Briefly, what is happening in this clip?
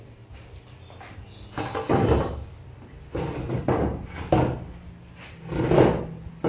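Wooden pallet planks being handled on a wooden sawhorse.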